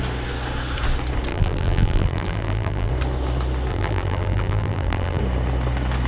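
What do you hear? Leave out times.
Climbing gear knocking and clicking against a tree trunk as the climber moves around the spar, irregular sharp knocks over a steady low hum.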